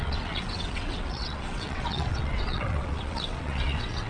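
Outdoor park ambience: birds chirping over a steady low rumble.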